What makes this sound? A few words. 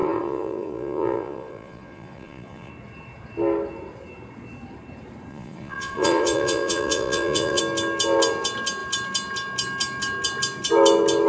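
train horn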